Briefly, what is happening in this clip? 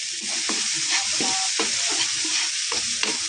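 Chopped chilies and onion leaves sizzling in a hot wok while a metal spatula stirs and scrapes them, with scattered clacks of metal against the pan over a steady frying hiss.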